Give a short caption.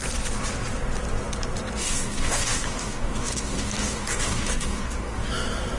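Rustling, crinkling and small clicks of belongings being handled and rummaged through as a hand-luggage bag is searched.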